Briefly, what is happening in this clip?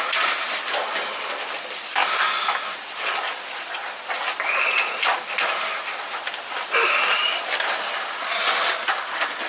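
Chicken wire mesh being bent and folded over by hand: faint, irregular rattles, scrapes and clicks of the wire, with a few sharper ticks now and then.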